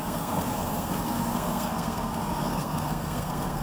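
Steady engine hum and low tyre rumble from inside a vehicle driving on a gravel road.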